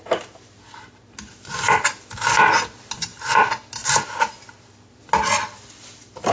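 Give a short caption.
Knife chopping onion on a plastic cutting board: irregular knocks of the blade striking the board.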